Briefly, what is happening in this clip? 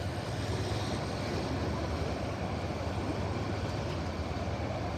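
GM-EMD GT18LA-2 diesel locomotive approaching with a steady low engine rumble that grows louder.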